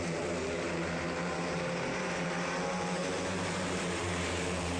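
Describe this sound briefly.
Speedway motorcycles racing in a pack: their 500 cc single-cylinder methanol engines run at full throttle. The engine note rises and falls as the bikes pass and work through the bends.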